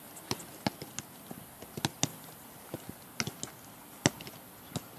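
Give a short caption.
Footballs being kicked back and forth in a passing drill.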